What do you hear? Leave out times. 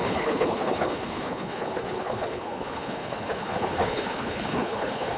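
Electric locomotive-hauled train rolling slowly over curving track, with a steady rumble and rail clatter.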